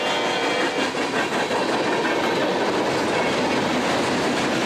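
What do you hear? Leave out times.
Freight cars rolling past with wheel clatter on the rails.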